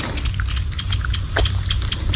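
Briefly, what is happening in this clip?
Water sloshing and trickling over a steady low rumble.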